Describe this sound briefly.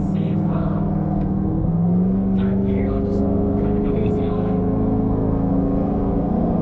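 Supercharged V8 of a 2019 C7 Corvette Z06 accelerating, heard from inside the cabin with its pitch rising.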